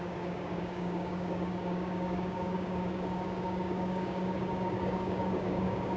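Historic tram car approaching slowly on street track, with a steady hum growing gradually louder as it nears.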